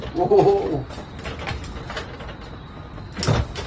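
Motorcycle dolly casters rolling over a coarse, gritty concrete floor as a heavy bike is pushed and turned on it, with scattered faint clicks. A short wordless vocal sound comes about half a second in, and a thump near the end.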